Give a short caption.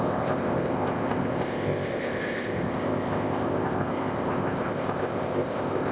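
Ultrix 600 RC plane's electric motor and propeller running in flight, heard from an onboard camera through heavy wind rush on the microphone; a steady whine that wavers slightly in pitch.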